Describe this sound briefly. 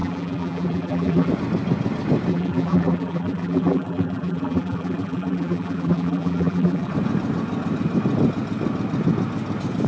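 An engine running steadily at idle.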